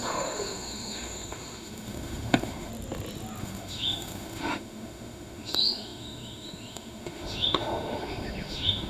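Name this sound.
birds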